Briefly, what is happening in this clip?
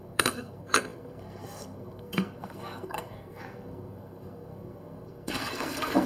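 A few light clicks as a metal straw is set down on the counter and the tumbler is handled.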